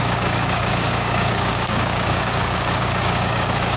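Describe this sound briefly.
Boom truck's engine running steadily at raised revs.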